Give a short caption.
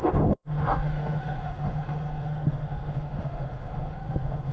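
Steady low motor hum heard underwater, with scattered sharp clicks through it.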